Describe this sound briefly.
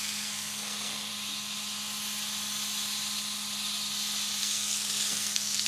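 Ground-beef smashburger patties sizzling steadily on a hot griddle plate over charcoal.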